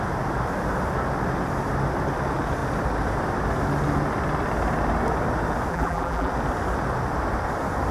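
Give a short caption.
Steady wind rumbling across the microphone of the quadcopter's onboard camera, with a faint low hum that comes and goes.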